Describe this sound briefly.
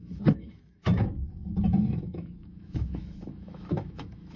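Sharp knocks and thuds of a long bar being jabbed and pried into hard-packed gumbo mud plugging a ditcher's auger housing, the bar striking mud and metal about half a dozen times at uneven intervals, with a steady low hum underneath.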